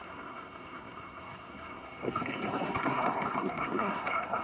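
Scuba diver breathing through a regulator underwater: a quieter stretch, then exhaled bubbles from a little past one and a half seconds in for about two and a half seconds, and the hiss of the next inhalation through the regulator starting near the end.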